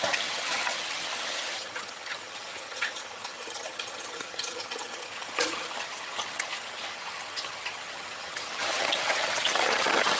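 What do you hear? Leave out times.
Metal ladle clanking and scraping against aluminium serving vessels as cooked biryani rice is scooped out and piled up, with a rustling hiss of the rice sliding and falling.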